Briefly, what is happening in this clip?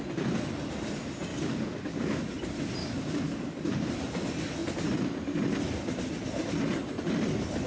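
Freight train autorack cars rolling steadily past close by.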